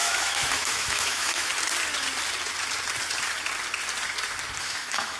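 Concert audience applauding, the clapping thinning out and dying away gradually.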